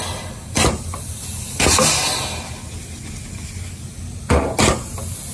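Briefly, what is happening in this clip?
Pneumatic cylinders of a rotary-valve piston filling machine cycling on a very short stroke.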